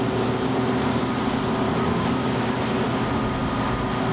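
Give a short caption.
A boat's engine running at a steady drone, with the rush of wind and water over it.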